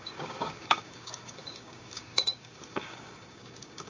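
Scattered small clicks and taps as a small screwdriver and tiny motor screws are handled against an e-spinner's plastic motor mount. The loudest, about two and a half seconds in, is a short ringing clink.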